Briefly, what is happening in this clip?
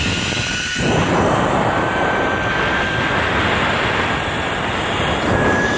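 Zip-line trolley pulleys running along a steel cable: a loud, steady whir with a high whine that rises in pitch and later falls.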